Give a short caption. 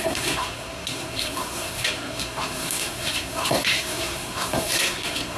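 Gloved fingertips pressing and tapping the salt topping down on bath bombs packed into small cauldron pots.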